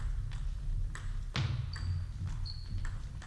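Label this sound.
table tennis ball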